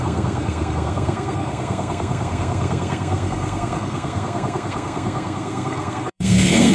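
A motor running steadily with an even, rhythmic throb. About six seconds in it cuts off abruptly and a louder hissing sound with a hum takes over.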